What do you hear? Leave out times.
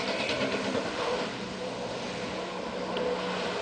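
Jet ski engine running at speed.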